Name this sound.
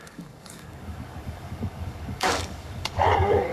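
hunting shot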